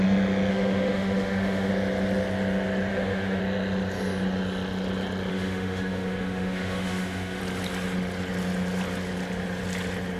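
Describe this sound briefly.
Outboard motor of an inflatable boat running at a steady pitch, slowly getting fainter.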